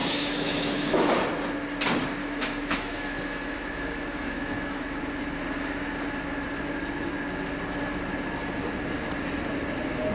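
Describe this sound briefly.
Paris Métro carriage.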